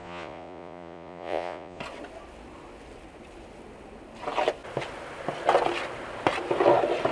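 A metal spoon stirring and scraping flour being toasted in butter in a large aluminium pan. It is faint at first, then louder scraping strokes come from about four seconds in.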